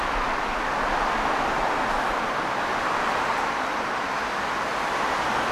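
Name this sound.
traffic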